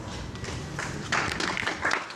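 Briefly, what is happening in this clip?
Theatre audience applauding.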